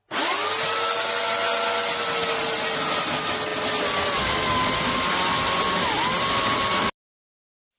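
High-speed rotary carving tool (Dremel type) starting up with a quick rising whine, then running at a steady high whine whose pitch drifts a little lower, with a brief dip about six seconds in. The sound cuts off suddenly about seven seconds in.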